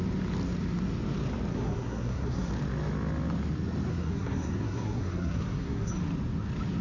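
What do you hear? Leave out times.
Motorcycle engines running, their revs rising and falling over a steady din.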